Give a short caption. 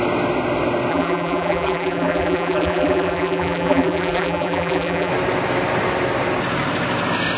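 Engine of a BM-27 Uragan rocket launcher truck running steadily at idle, a low continuous hum with a faint steady drone. Its tone shifts abruptly a few times across the edited shots.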